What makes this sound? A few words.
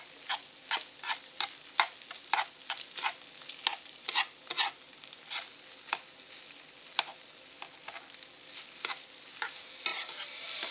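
stir-frying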